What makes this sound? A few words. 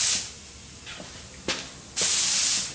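spray gun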